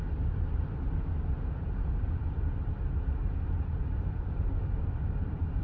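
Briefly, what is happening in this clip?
Steady low rumble of a car driving, tyre and engine noise heard from inside the cabin.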